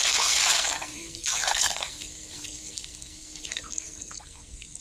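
Water splashing and pouring off a fishing net as it is pulled up out of shallow weedy water, with two louder gushes in the first two seconds, then light trickling and dripping.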